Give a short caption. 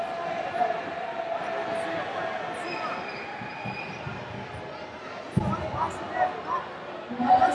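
Indoor arena ambience at a jiu-jitsu match.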